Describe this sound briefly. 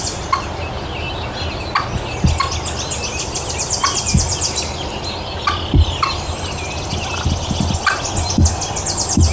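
Young wild hen turkey clucking.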